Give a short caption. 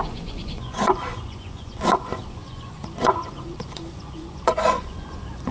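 Chopping on a wooden board.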